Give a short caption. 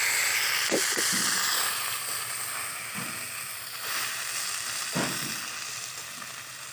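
Broken-up katla fish head frying in mustard oil in a metal kadai, sizzling while a metal spatula stirs it. A few sharp clinks of the spatula hit the pan.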